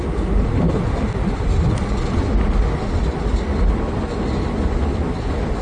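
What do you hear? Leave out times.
Steady low rumble of a harbour ferry's engines under way, heard from the open rear deck.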